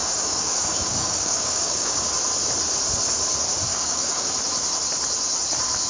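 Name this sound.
cicada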